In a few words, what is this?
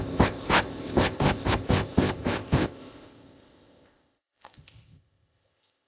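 ratchet wrench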